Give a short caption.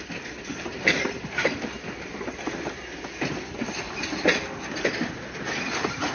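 Vintage passenger coaches rolling slowly past, their wheels clicking and knocking irregularly over the rail joints.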